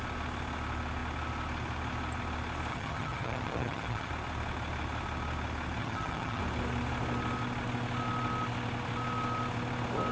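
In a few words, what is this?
garbage truck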